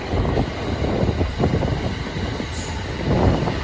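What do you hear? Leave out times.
JR West electric commuter train running past close by, its wheels rumbling and knocking over the rail joints.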